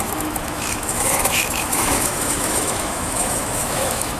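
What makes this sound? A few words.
skateboard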